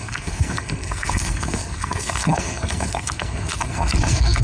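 Scattered crackling footsteps in dry leaf litter, with low grunts from a Vietnamese potbelly pig growing louder near the end.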